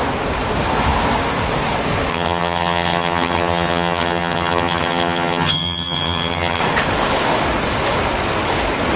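Steady road and traffic noise while riding an electric scooter in city traffic. About five and a half seconds in there is a sharp click and a single bell ding that rings for about a second.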